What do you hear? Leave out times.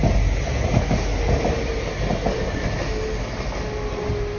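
Madrid Metro 6000-series electric trains passing on the track, wheels clicking rhythmically over rail joints, in several takes that cut in and out abruptly. Later the clicking fades to a steadier rumble with a faint whine.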